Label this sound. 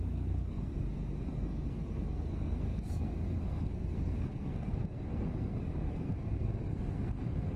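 motorcycle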